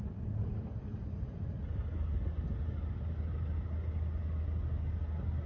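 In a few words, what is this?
ship engine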